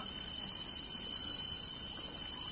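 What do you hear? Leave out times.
Steady, high-pitched drone of rainforest insects. A few short knocks break in.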